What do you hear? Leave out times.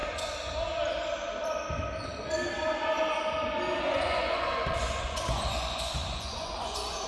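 Basketball dribbling and bouncing on a hardwood sports-hall floor amid players' shouts.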